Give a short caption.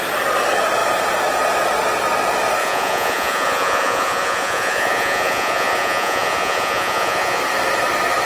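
Handheld hair dryer running steadily, blowing air onto wet acrylic paint on a canvas to spread it into a bloom. Its rushing sound shifts in tone a little now and then as it is moved over the canvas.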